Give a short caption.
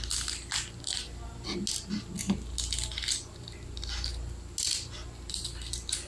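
Eggshell of a boiled balut (fertilised duck egg) cracking and being picked off with the fingertips: a string of small sharp crackles and clicks.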